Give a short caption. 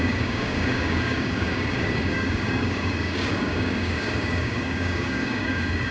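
Diesel train running on a 1 in 50 climb: a steady low engine rumble with several steady high whining tones over it, the level holding even throughout.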